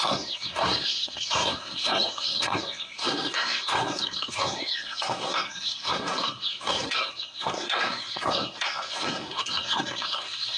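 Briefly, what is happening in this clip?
Hand milking a cow.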